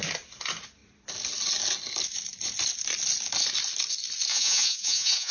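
Plastic packaging crinkling and rustling as it is handled and pulled open: a short burst, a brief pause, then steady irregular crackling for about four seconds.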